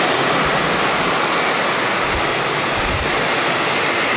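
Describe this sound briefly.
Twin jet engines of a Delta Airbus A330 at takeoff power, a loud steady roar as it lifts off and climbs away.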